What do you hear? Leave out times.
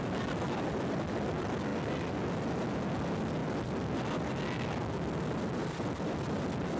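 Motorboat engine running steadily at towing speed, with wind buffeting the microphone and the rush of the wake.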